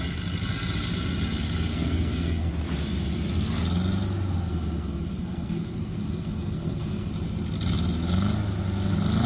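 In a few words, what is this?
jeep engine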